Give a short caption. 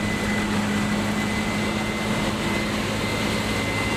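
Case combine harvester with a draper head running as it cuts soybeans.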